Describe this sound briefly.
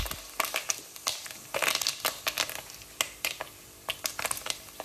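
A faint steady hum.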